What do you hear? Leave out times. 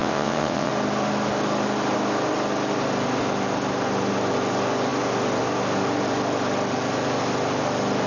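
Airboat's engine and propeller running loud and steady while under way.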